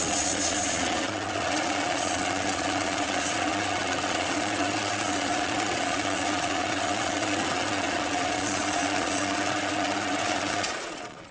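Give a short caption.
Sieg C2 mini lathe running steadily, its motor and spindle giving a steady hum with a high hiss on top while the tool cuts a brass part.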